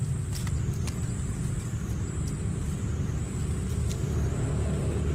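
Outdoor background sound: a steady low rumble with a thin, high-pitched whine over it and a few soft clicks.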